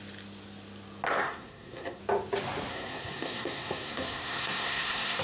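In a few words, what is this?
deep fryer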